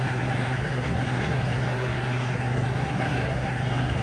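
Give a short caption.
Kioti CK30 compact tractor's three-cylinder diesel engine idling steadily.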